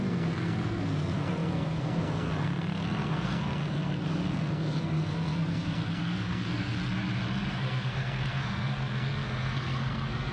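Dirt-track race car engines running, a steady low drone that drops in pitch at the start and then holds.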